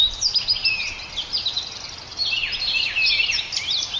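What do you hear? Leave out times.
Songbirds singing together, a dense chorus of overlapping chirps and whistled notes, over a faint steady low rumble.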